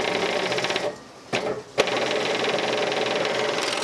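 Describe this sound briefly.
Scroll saw blade reciprocating as it cuts through a wooden blank.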